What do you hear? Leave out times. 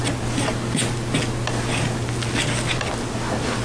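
Metal fork beating eggs into flour on a countertop: a soft, irregular run of small clicks and scrapes as the tines hit and drag across the counter, over a low steady hum.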